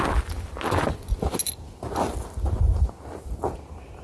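Footsteps and handling noise close to the microphone: a string of irregular rustles and soft knocks.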